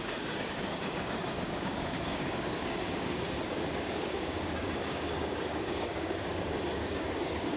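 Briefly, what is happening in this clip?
Freight train cars rolling past close by: a steady, loud rumble and clickety-clack of steel wheels on the rails.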